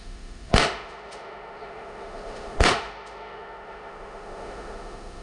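Two 12-gauge shotgun shots about two seconds apart, from a Mossberg Model 500 pump-action firing Slinger ball-and-cable shells, each a sharp crack with a short echo dying away.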